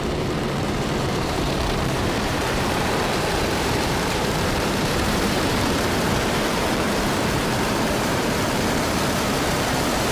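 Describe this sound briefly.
Starship prototype's Raptor rocket engines firing for the flip and landing burn.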